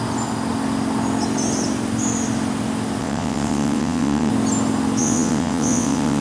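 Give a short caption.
Outdoor ambience: a steady low hum.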